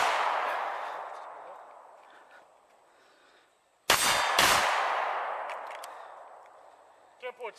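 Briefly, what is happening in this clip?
A shot-timer beep.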